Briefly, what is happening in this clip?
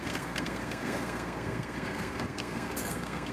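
Sailboat's rebuilt inboard diesel engine running steadily under way, with noise from the camera tripod vibrating against the boat.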